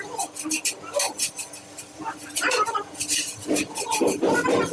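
Tile-laying work on a concrete floor: irregular light scrapes and clicks as wet cement is spread and the tiles are handled, over a faint steady hum.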